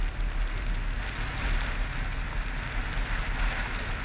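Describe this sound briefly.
A dirt bike riding on a snow-covered road, its engine running under loud, steady wind rush buffeting the helmet camera's microphone.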